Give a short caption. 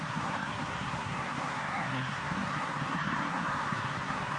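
Steady roar of distant road traffic, swelling and easing a little now and then.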